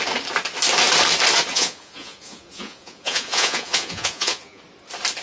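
Crunchy cheddar corn snack being chewed: dense crackling crunches for about two seconds, then two shorter bouts of crunching after quiet gaps.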